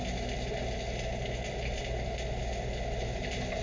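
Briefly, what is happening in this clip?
Trumpet mushroom pieces frying in olive oil in a pan, a steady sizzle over a low hum, with a few light clicks and scrapes from a wooden spoon stirring vegetables in a skillet.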